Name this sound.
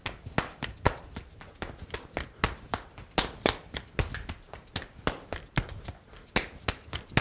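hand slaps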